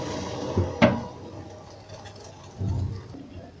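Herbal tea boiling hard in a steel pan on a gas burner, a steady hiss, broken by a single sharp click about a second in, after which it is much quieter.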